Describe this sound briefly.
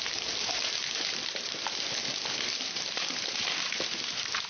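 Burning conifer branches crackling and popping steadily, with many sharp snaps.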